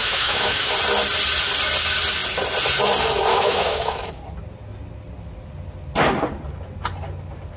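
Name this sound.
hiss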